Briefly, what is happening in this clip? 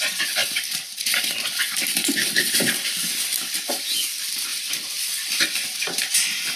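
Border collie puppies playing and wrestling with their mother, giving short puppy vocal sounds amid steady scuffling and rustling in straw.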